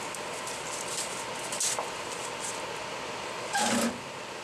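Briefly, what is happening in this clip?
Steady fan-like hiss with a faint hum from workbench equipment, over scattered small clicks and taps of a gloved hand handling an iPad mini.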